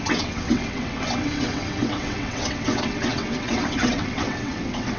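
Basset hound lapping water from a toilet bowl with his head inside a plastic cone: irregular wet laps and splashes, two or three a second.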